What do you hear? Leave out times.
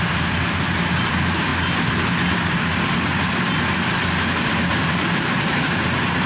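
Kubota DC-93 rice combine harvester working in standing rice, its diesel engine and cutting and threshing machinery running at a steady, loud drone. It grows a little louder as the machine comes closer.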